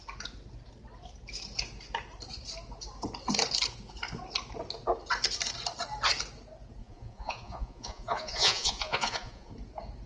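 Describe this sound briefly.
Paper instruction leaflet being unfolded and handled, rustling and crinkling in irregular bursts.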